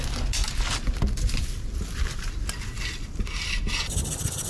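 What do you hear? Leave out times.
Footsteps crunching through dry leaves and brush, with tree branches rubbing and scraping as a fallen limb is handled.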